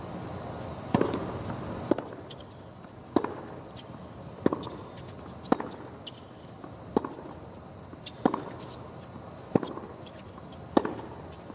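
Tennis ball struck by racquets in a rally: a serve about a second in, then sharp hits roughly every second and a quarter, each followed by a short ring, with fainter ticks of the ball bouncing between some of them, over a steady background hiss.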